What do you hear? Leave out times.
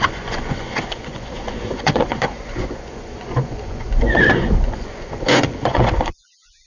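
Loud, distorted in-cabin dashcam audio of a car on the move: steady road and engine noise with scattered knocks and rattles.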